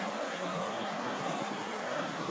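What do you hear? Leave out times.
Shallow river water rushing steadily over rocks and riffles.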